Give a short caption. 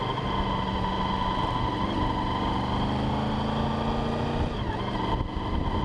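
Motorcycle engine running steadily under way, mixed with a low rush of wind on the microphone.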